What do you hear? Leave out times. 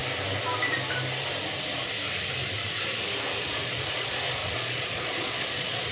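Water running steadily from a tap through a hose into a plastic bucket.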